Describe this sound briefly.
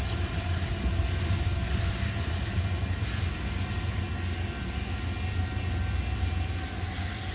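Multi-unit Union Pacific diesel freight locomotive consist rumbling past and pulling away, a steady low engine rumble.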